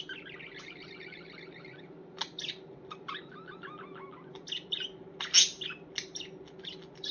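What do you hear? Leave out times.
Pet budgerigar chatter: a continuous run of short, high chirps, squeaks and warbles, with a faint steady hum underneath.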